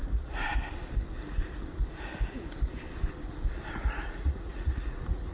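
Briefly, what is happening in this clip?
Wind rumble and riding noise on the camera microphone of a moving mountain bike.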